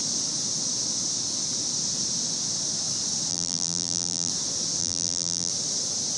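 A chorus of cicadas singing as one loud, steady, high-pitched drone with no breaks.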